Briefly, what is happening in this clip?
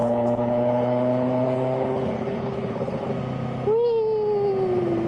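Suzuki GSX-R sport-bike engine heard from the rider's seat.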